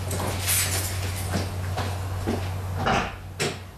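A few light steps and knocks over a steady low hum, then a sharp clack about three seconds in and a smaller one half a second later: a car door being unlatched and opened.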